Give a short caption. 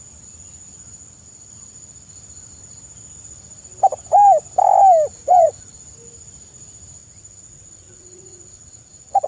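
Spotted dove cooing softly.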